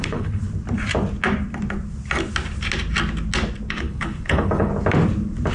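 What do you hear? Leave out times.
Clicks, taps and light knocks of a T-handle wrench turning screws in a Husqvarna 455 Rancher chainsaw's plastic housing as parts are handled on a metal workbench.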